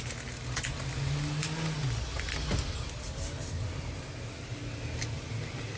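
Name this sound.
toy car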